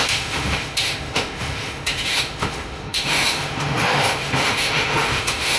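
Blade scraping the skin off a raw sweet potato in short irregular strokes, about one a second, with a louder, longer scrape about four seconds in.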